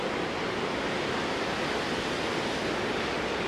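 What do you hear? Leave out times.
Ocean surf breaking and washing onto a beach.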